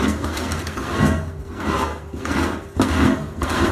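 Hand-cranked meat grinder turning, its auger scraping and grinding cookie candy into paste. The rasping strokes come in a steady rhythm, about one and a half a second.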